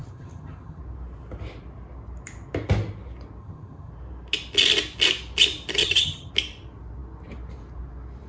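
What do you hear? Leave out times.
Jumper wires being handled and plugged into a breadboard circuit.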